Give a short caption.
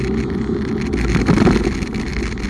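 Bumoto Regnum motorcycle under way: steady engine and riding noise, heaviest in the low end, swelling louder several times.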